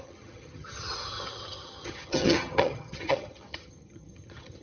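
Footsteps crunching on a floor littered with broken tiles and debris: a handful of sharp crunches a little over two seconds in, after a soft rustle.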